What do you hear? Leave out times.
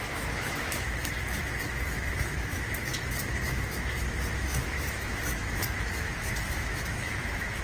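Fish scales being scraped off a whole snapper with a fork on a wooden cutting board: a run of quick, irregular scratchy ticks as the scales flick off.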